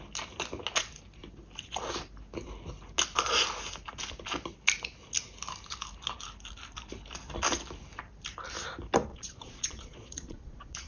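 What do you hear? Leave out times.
Close-miked eating of spicy chicken feet and rice by hand: wet chewing and biting, with frequent sharp crunches and mouth clicks in an irregular run.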